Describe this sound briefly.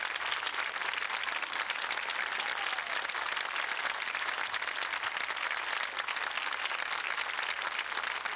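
Concert audience applauding steadily after a band performance ends.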